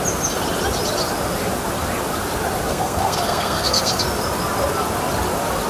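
Lakeside wildlife ambience: two short, high-pitched trilled calls about three seconds apart, each starting with a thin sharp note, over a low steady background rumble.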